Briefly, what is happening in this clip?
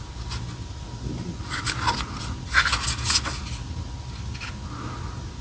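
Fingers rubbing and scraping on the small plastic casing of an Amazon Echo Flex smart speaker as it is turned over in the hands. The result is faint, scattered scratchy handling noises in two short clusters.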